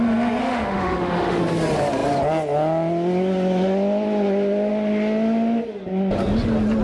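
Lancia 037 rally car's supercharged four-cylinder engine running hard. Its pitch climbs steadily through a gear, then it lifts briefly about five and a half seconds in and pulls again at high revs.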